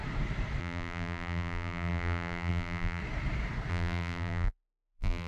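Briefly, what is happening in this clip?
Steady road and engine noise of a moving car, heard from inside the cabin.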